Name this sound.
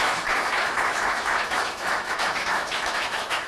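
applause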